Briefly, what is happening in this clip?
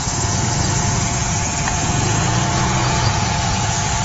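Steady outdoor ambience: insects chirring in an even, high-pitched drone, over a steady hum and a low rumble.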